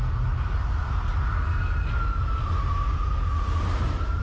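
Earthquake special-effects show in a soundstage: a heavy, continuous low rumble, with a long high tone that slides slowly down in pitch over it.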